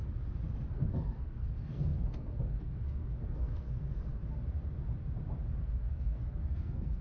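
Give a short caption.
Low steady rumble of an N700S Shinkansen heard inside the passenger cabin, with a few sharp clicks as a seat's fold-out tray table is handled.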